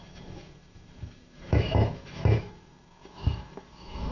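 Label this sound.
mixer jar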